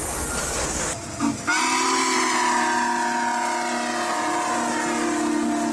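Steam locomotive running by with a heavy hiss and rumble, cut off about a second in. Shortly after, a multi-chime steam whistle sounds one long steady chord.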